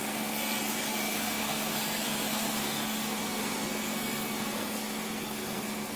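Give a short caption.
Large Fendt tractor's diesel engine running steadily under load as it pulls a Väderstad Swift cultivator through the soil, with a constant low drone.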